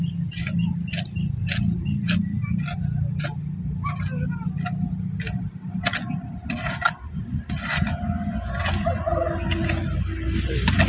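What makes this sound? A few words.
hoe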